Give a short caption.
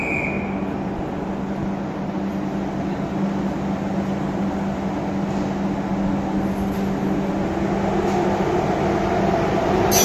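Croatian Railways class 1141 electric locomotive standing at the platform with a steady low hum.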